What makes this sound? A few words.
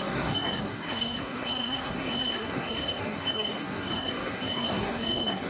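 backup alarm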